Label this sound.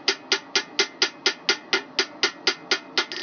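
hammer on anvil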